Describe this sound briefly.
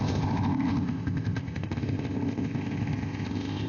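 Yamaha DT 175 two-stroke single-cylinder trail bike being ridden.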